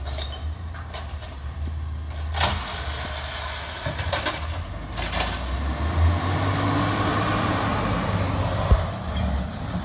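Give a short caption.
Automated side-loader garbage truck running, its engine rising in pitch as it pulls up to the carts.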